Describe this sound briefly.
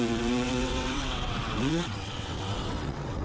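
1999 Honda CR250R's single-cylinder two-stroke engine revving hard and falling back over and over while the bike is ridden.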